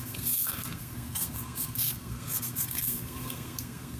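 Pencil drawing on lined notebook paper: faint, short scratching strokes with brief pauses between them, over a low steady hum.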